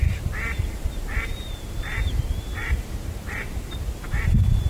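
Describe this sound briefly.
Live decoy ducks.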